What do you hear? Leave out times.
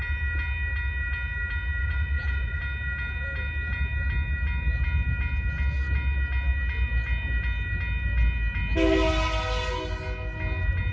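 An approaching Union Pacific SD70M diesel locomotive sounds its horn in the grade-crossing pattern.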